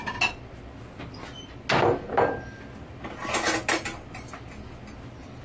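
A ceramic plate and dishes knocking and clinking on a kitchen countertop as a plate is set down, in a few separate knocks; the loudest pair comes about two seconds in, with a short ring after it, and a cluster follows a second later.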